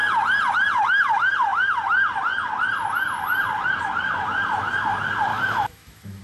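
Police van siren sounding a fast rising-and-falling wail, about three cycles a second, over a low traffic rumble; it cuts off suddenly about five and a half seconds in.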